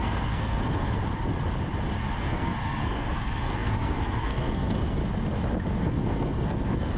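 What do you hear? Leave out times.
Wind rushing over a GoPro's microphone on a bicycle racing at speed, a steady low roar with a faint steady whine on top.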